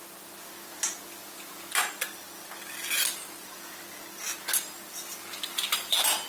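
Sharp metallic clacks and short scrapes of a metal ruler and a pastry wheel cutter handled on a countertop while dough is cut into squares. The loudest clacks come about two seconds in and in a quick cluster near the end.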